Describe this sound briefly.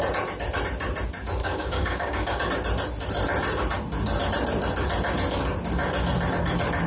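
Rabbit drinking from a hanging water bottle.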